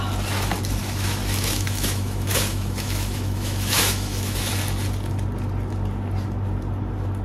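Rustling and handling of a newly unboxed sneaker and its packaging: a string of irregular rustles, the loudest about three and a half seconds in, over a steady low hum.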